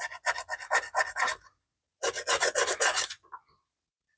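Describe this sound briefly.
A pointed hand tool scraping caked grime off a BMW E30 motor mount heat shield, in short runs of quick strokes with brief pauses between them.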